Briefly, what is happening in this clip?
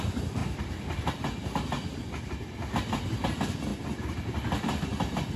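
A Trenitalia Intercity passenger train passing at speed.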